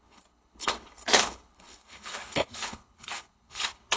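A hand brushing and scraping across a metal workbench top in a run of short strokes, about two a second, sweeping away rubber crumbs drilled out of a steering-rack bushing.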